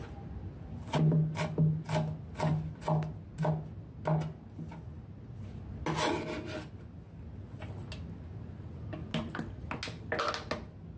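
A kitchen knife chopping ginger on a wooden cutting board: about eight steady strokes, each with a dull thud of the blade on the board. A longer scraping follows, then a few lighter knocks near the end.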